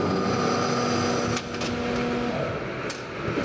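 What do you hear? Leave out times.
Automatic yarn ball winding machine running.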